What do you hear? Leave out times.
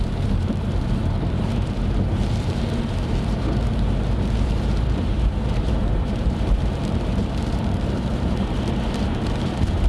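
Steady noise inside a moving car on a rain-soaked road: tyres on wet tarmac and rain on the car over a low, even engine hum.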